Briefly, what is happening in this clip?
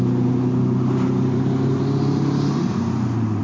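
Turbocharged 2.5-litre flat-four of a Subaru WRX running under light throttle, heard from inside the cabin.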